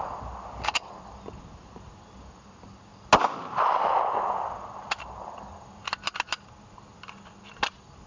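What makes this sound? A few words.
pistol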